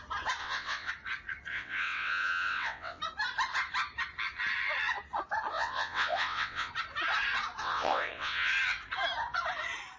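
High-pitched, cackling laughter in rapid choppy bursts that stops abruptly near the end.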